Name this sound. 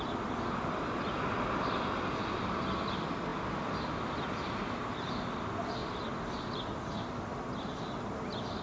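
bird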